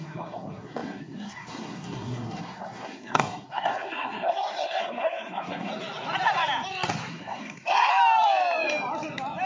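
A volleyball is struck by hand a few times during a rally, each hit a sharp smack. From about three and a half seconds in, spectators shout and cheer, with the loudest yell about seven and a half seconds in as the point ends.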